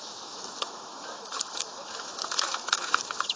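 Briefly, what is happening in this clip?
European greenfinches at a mesh bag of peanuts: irregular sharp taps and clicks of pecking, with wing flutters and scrabbling on the wooden perch.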